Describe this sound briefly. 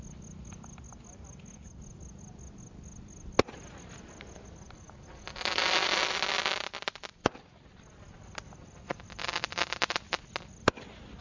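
Ajanta 12-shot aerial firework cake firing its shots slowly, with long gaps between them.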